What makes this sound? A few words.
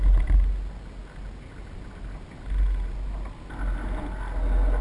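model sailboat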